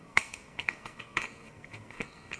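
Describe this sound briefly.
Irregular small clicks, taps and rustles of hands working the plastic nylon-line head of a bush cutter and its cutting line.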